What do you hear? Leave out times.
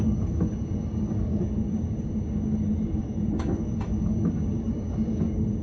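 Škoda RegioPanter electric multiple unit running, heard from inside the driver's cab: a steady low rumble and hum of the train on the track.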